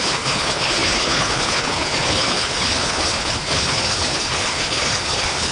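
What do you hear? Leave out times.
Heavy rain pouring down in a loud, steady hiss.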